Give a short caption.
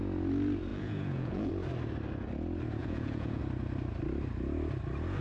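KTM 450 SX-F's single-cylinder four-stroke engine being ridden on and off the throttle, its revs rising and falling over and over.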